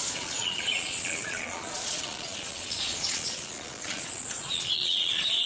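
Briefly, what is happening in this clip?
Outdoor background noise with birds chirping.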